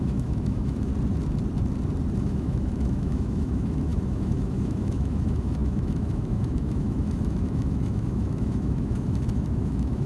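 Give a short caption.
An Airbus A330-300's Rolls-Royce Trent 700 engines at takeoff thrust, heard inside the cabin: a loud, steady low roar mixed with rushing air as the airliner lifts off and climbs out.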